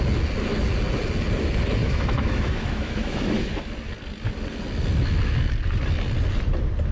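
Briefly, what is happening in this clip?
Mountain bike rolling fast over a dirt and gravel trail.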